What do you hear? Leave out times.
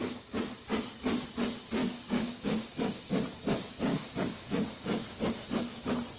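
Steam locomotive working a train.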